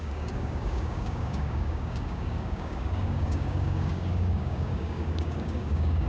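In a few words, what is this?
vehicle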